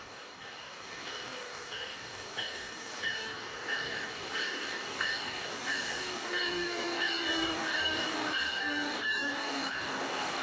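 MARC commuter train of bilevel coaches pulling into the station and running past, a bell ringing about every two-thirds of a second as it approaches. The rumble of the wheels grows louder as the locomotive and coaches pass close by.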